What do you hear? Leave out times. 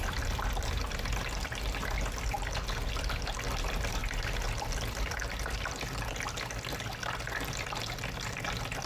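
Water running and trickling through grey PVC drain pipes.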